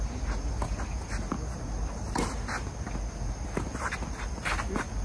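Tennis racket striking the ball: one sharp pop about two seconds in, the loudest sound, with fainter taps of ball bounces and shoes on the hard court around it. A steady high-pitched hum runs underneath.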